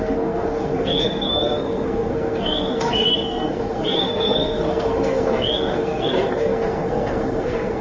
I was in the station when I heard this amazing bird sound; it was not familiar to me, so I walked around, trying to tune in and listen more. I found a place where the noise seemed louder, and listened for a while before realising the sound was strangely repetitive... I looked up to discover that there was a speaker above my head playing the sound. Not sure what the original bird call is, nor why it is playing in the Komaba Todai-mae station, but I thought this was an interesting feature of the Tokyo soundscape.
3 February 2017, 14:40